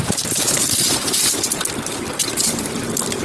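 Paws and claws of two trotting dogs, a German shepherd and a labradoodle, pattering irregularly on pavement. A louder rustling rush comes about a second in.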